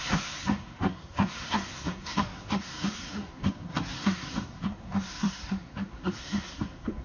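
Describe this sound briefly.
Ivatt Class 2 2-6-2T steam tank locomotive 41298 pulling away with a goods train.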